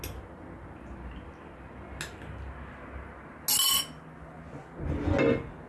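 Metal spoon clinking against a glass baking dish: a couple of light taps, then two louder, ringing clinks about three and a half and five and a half seconds in.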